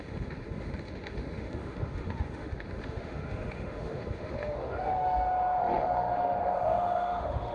Black Rock City, Nevada, USA - Temple of Direction Burn
Perspective inside the safety perimeter at the extremely hot burning of the Temple of Direction at the culmination of the Burning Man event 2019. Recorded in ambisonic B Format on a Twirling 720 Lite mic and Samsung S9 android smartphone, downmixed into binaural
31 August 2019, 20:04